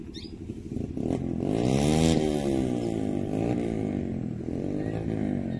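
A motor vehicle's engine passing by, growing louder to its loudest about one and a half seconds in and then slowly fading.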